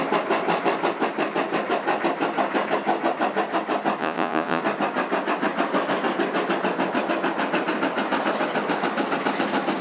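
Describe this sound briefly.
GWR Hall class 4-6-0 steam locomotive 4953 Pitchford Hall pulling a train away from a standing start and working hard.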